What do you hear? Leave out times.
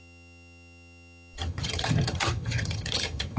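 Trading cards being handled: shuffled, flicked and set down on a table, making clicks, taps and rustling in three short bursts with a few sharper snaps, and dead silence between the bursts.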